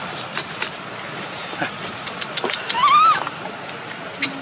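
A young macaque gives one short, high, wavering cry about three seconds in, a cat-like squeal. Two sharp clicks come earlier, near the start.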